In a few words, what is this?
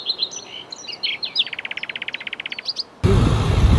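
bird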